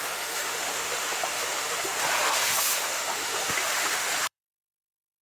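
Small mountain stream flowing, a steady rush of water that swells briefly louder about halfway through and cuts off suddenly near the end.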